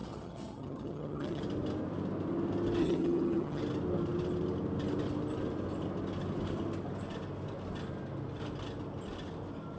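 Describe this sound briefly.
A New Flyer XN40 bus's Cummins Westport ISL-G natural-gas inline-six heard from the rear of the passenger cabin, revving up and easing off in three surges as the bus drives.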